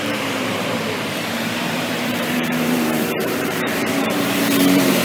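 Road traffic passing in a steady rush, with a heavy vehicle's engine note growing louder through the middle and peaking about four and a half seconds in.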